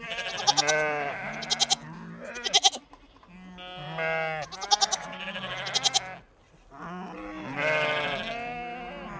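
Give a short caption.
Goats bleating again and again, several calls following close on one another, each with a wavering pitch.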